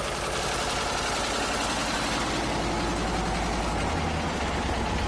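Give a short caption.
Diesel tractor engine idling steadily with an even low rhythm.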